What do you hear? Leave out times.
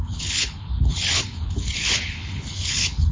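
Utility knife blade shaving slices off a packed block of kinetic sand.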